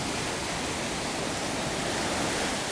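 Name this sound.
ocean surf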